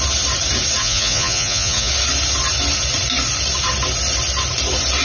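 Dried shrimp sizzling as they stir-fry in an unglazed clay pot, stirred with a wooden utensil that knocks lightly against the pot a few times.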